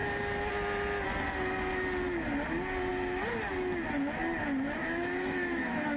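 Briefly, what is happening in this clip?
BMW S1000RR inline-four motorcycle engine in a Fiat 500 hillclimb prototype, running at very high revs. It is first heard from trackside.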